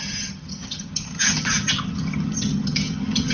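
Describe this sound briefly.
Two people eating rice and curry by hand: close chewing with scattered crunches and light clicks of food and fingers against steel plates.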